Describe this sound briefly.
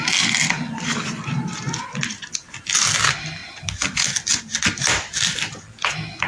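Fresh cabbage leaves being torn apart by hand: a run of short ripping and crunching sounds at irregular intervals.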